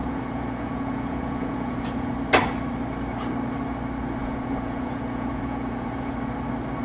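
Steady machine hum, with one sharp knock about two and a half seconds in as the laptop motherboard is set down on the rubber work mat, and a couple of faint ticks around it.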